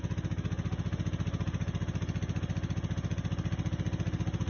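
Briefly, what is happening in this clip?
1976 Wisconsin twin-cylinder engine starting.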